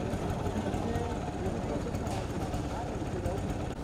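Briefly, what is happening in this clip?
Indistinct chatter of many people talking at once over a steady low hum.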